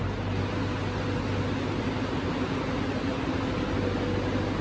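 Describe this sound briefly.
Diesel engine of heavy earthmoving equipment running steadily, with a constant drone and faint wavering tones over a broad noise.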